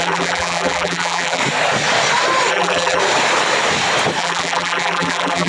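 Mainline steam locomotive approaching at speed under steam, its running sound mixed with heavy wind buffeting on the microphone.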